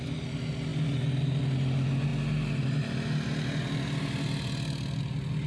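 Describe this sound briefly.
Cabin noise of a 2001 Jeep Cherokee XJ driving on a dirt road: a steady low engine drone with tyre and road noise.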